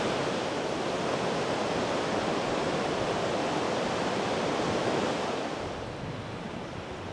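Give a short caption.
River water rushing over a low weir.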